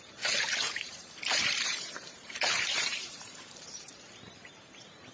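A hooked tilapia thrashing at the water's surface: four splashes about a second apart, each fading quickly.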